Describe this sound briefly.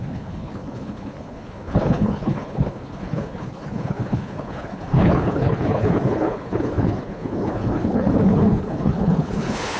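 Heavy tropical downpour with thunder. Several loud low rumbles come first.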